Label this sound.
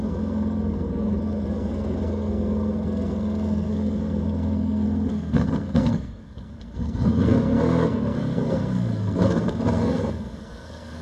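race car engine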